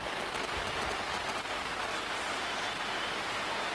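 Steady rushing background noise, without any pitched tone or distinct events.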